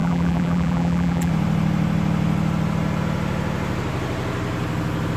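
A steady low mechanical hum with a fine rapid pulse, like an engine running, easing a little in the second half.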